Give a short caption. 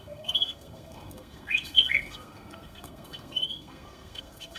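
Small aviary finches chirping.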